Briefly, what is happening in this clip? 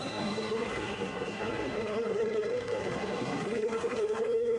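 Freight cars rolling past at trackside: a steady rumble and clickety-clack of steel wheels on rail, with several long squeals at different pitches, one after another, from wheels on the curve.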